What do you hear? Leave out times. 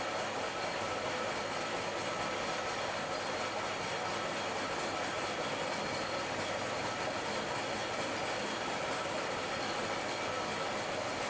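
Vertical knee-type milling machine running steadily as it face-mills the surface of a workpiece clamped in the vise. A loud, even cutting and motor noise carries a few constant high-pitched tones.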